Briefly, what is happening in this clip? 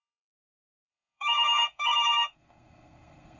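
Telephone ringing for an incoming call: two double rings, each a pair of short warbling rings.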